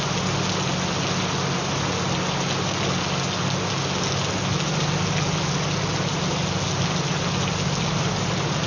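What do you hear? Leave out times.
Steady rain falling, an even patter with no breaks. Underneath it runs a low, steady hum of several layered tones that flicker slightly: the binaural-beat frequencies mixed into the rain track.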